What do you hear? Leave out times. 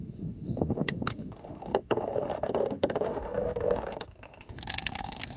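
A marble-run ball rolling down a rain gutter and on through a clear plastic pipe.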